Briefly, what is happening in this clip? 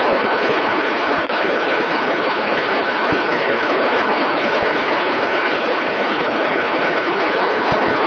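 E-flite P-51 Mustang RC plane in flight, heard from the onboard camera: a steady rush of wind over the microphone with the electric motor's high, steady whine.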